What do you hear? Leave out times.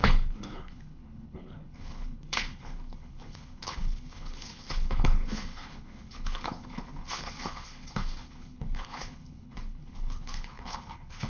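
Hockey card boxes and wrapped packs being handled and opened by hand.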